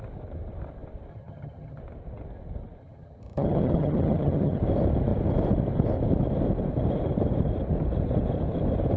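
Kawasaki Versys motorcycle riding noise: engine and wind rumble on the camera's microphone, moderate at low speed. About three seconds in, an abrupt cut to much louder wind and engine noise at road speed.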